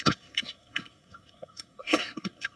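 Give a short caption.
Close-up mouth sounds of a man eating rice and chicken curry by hand: chewing with many short clicks.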